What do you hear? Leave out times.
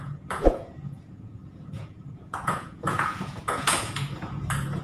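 Table tennis ball clicking off rubber-faced paddles and the table top during a rally.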